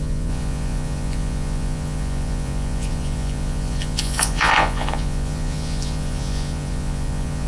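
Steady low hum throughout. About four seconds in, a brief cluster of sharp clicks comes from a small hand tube bender being worked on thin copper tubing.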